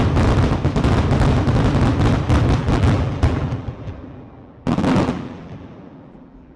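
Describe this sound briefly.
Daytime fireworks display. After a quiet start come two single shell bursts.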